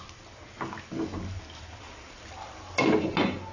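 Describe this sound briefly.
Wooden spatula knocking and scraping against a nonstick frying pan while stirring pieces of chicken and pork in adobo sauce: about six separate knocks.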